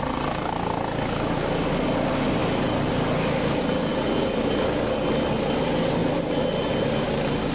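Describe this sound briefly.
Police helicopter landing, its rotor and engine running loudly and steadily as it descends, hovers low and settles onto the ground.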